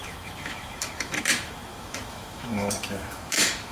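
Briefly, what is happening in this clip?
Scattered sharp clicks and snaps of metal pliers working the wire connectors off the terminals of an LED light's rocker switch.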